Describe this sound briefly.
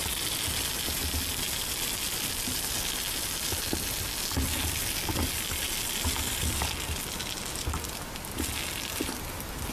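Water sizzling under whole mini sweet peppers steaming in a stainless steel skillet, the water boiling off.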